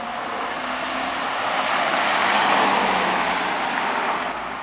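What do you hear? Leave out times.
2008 Ford F-250 pickup with its 5.4-litre V8 driving past.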